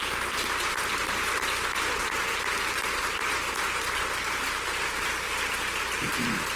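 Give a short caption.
Audience applauding, fairly faint.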